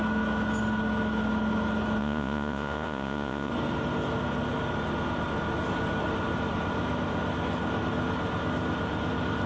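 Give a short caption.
KiHa 120 diesel railcar running under power, heard from inside the passenger cabin: a steady engine drone over the rumble of the wheels on the rails.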